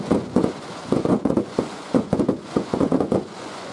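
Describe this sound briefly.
Crown 'Genesis' fireworks firing: a rapid, continuous stream of launch shots and bursting breaks.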